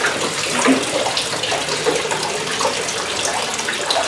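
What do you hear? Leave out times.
Tap water running steadily into a metal bucket in a concrete wash trough, with occasional short splashes from a dog sitting in the water.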